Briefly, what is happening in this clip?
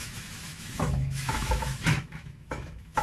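Kitchen tap running into a stainless steel sink, water splashing on and off as vegetables are rinsed by hand in a colander and a frying pan, with occasional knocks of metal.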